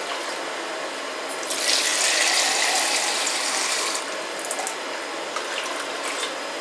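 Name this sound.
pouring water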